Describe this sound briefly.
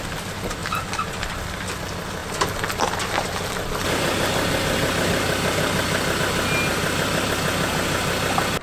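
Pickup truck (ute) engine running as it tows a boat trailer past, with a few sharp clicks and knocks.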